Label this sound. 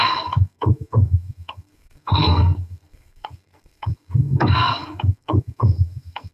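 breathing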